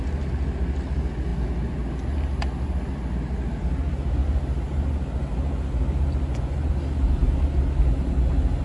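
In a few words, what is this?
road traffic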